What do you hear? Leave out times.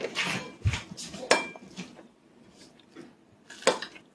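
A brief small hum from a toddler.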